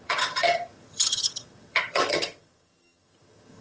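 A few short metallic clinks and scrapes of metal being handled on a steel welding table, four in quick succession over about two and a half seconds, one with a brief ring.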